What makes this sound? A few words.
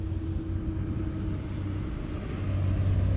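wind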